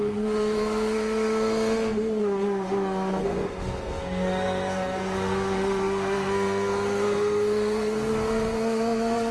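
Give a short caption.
Renault Clio Cup race car's four-cylinder engine heard from inside the cabin, running hard at high revs.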